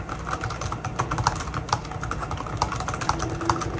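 Typing on an IBM ThinkPad X31 laptop keyboard: faint, irregular key clicks, several keystrokes a second.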